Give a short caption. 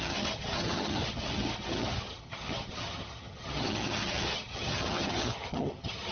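Paint roller on an extension pole rolling paint onto drywall.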